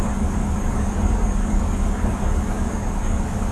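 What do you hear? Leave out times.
Steady road and tyre noise inside the cab of a 2020 GMC Sierra 1500 AT4 pickup cruising at highway speed, mostly a low, even rumble.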